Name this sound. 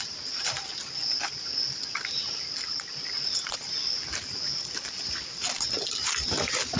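footsteps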